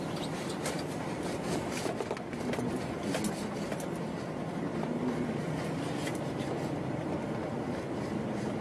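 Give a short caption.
Car cabin noise while driving.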